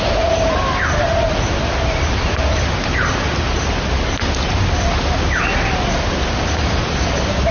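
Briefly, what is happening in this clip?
Birds calling: a dove's low cooing repeats again and again.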